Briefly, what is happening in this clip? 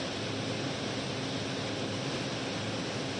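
Steady rushing rattle of river gravel streaming down through an unloading opening in a barge's hold, with a faint steady machine hum underneath.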